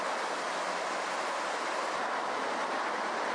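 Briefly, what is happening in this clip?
Fast-flowing creek water rushing steadily.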